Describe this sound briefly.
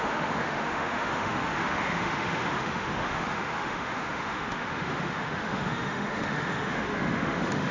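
Steady city road traffic noise: cars passing along a busy street in a continuous even rumble and hiss.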